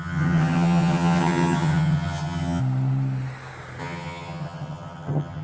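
Škoda Octavia RS III with a Supersprint aftermarket exhaust accelerating past. Its engine note climbs in pitch, drops sharply about two seconds in and is loudest for about a second after that, then fades as the car moves away.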